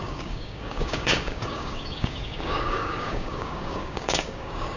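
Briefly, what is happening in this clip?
Footsteps pushing through overgrown brush and fallen branches: rustling and crunching of dry debris.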